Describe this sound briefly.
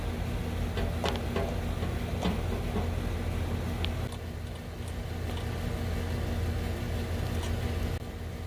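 Steady low machine hum.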